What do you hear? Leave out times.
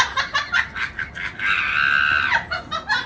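Laughter mixed with the peeping of a baby chick.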